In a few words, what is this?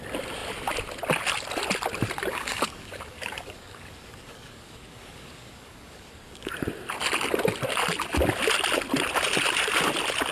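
dog splashing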